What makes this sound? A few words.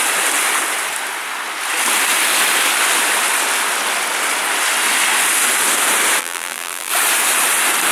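ocean waves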